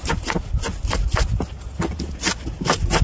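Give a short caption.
Kitchen knife dicing an onion on a wooden cutting board.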